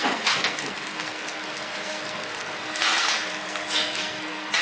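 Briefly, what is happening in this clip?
Vegetables sizzling in oil on a steel teppanyaki griddle.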